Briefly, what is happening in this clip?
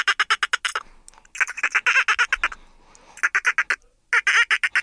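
Squawking call of a giant winged monster creature.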